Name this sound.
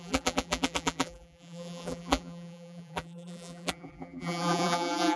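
car exhaust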